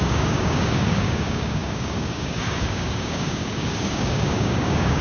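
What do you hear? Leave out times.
Ocean surf breaking on a sandy beach.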